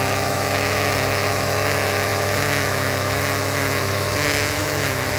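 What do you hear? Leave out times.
Gas string trimmer engine running steadily at high throttle.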